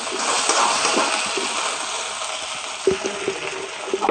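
Chilli chicken sizzling in a black iron kadhai while a steel spatula stirs and scrapes through it, with a loud ringing clank of the spatula against the pan near the end.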